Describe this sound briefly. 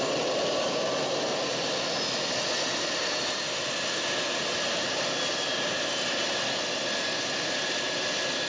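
F-16 fighter jet engine running on the ground: a steady high whine over a broad rush.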